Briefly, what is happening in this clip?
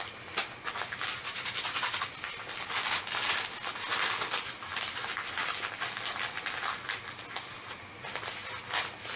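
Hands rustling and crinkling paper and plastic packing materials, in irregular spells that come and go with short pauses between.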